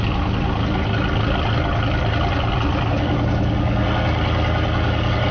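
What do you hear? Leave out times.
Pickup truck driving on a gravel road: steady engine hum with road noise from the tyres. The engine pitch shifts up and down a few times.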